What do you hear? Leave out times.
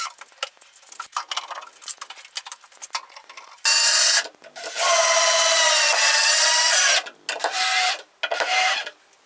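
Small clicks and scrapes of a hex key turning the bolts of a steel hinge.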